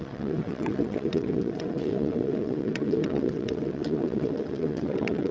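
Wind rushing over the microphone of a camera on a moving bicycle, a steady low buffeting, with scattered light clicks and ticks every so often.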